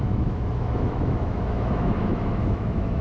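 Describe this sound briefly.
A vehicle engine accelerating.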